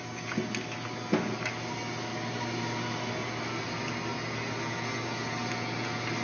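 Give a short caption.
MIG welder tack-welding rolled carbon-steel duct segments of a 90° elbow together, a few short crackling bursts, with clanks of the steel pieces being handled between them, over a steady machine hum.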